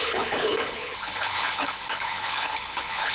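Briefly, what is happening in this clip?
Metal ladle scraping and knocking against an aluminium pressure cooker at irregular moments as meat pieces are stirred, over a steady sizzle of the meat browning in oil with ginger-garlic paste on a medium flame.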